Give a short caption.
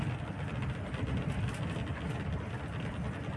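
Engine and road noise of a moving vehicle, heard from on board, running steadily without a break.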